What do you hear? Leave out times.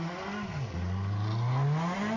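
Rally cars passing at speed, engines revving hard: the pitch climbs, breaks at each gear change and climbs again, and dips when the driver lifts off and brakes for a bend before accelerating away. Three separate passes follow one another with abrupt changes, one of them by a Renault Clio.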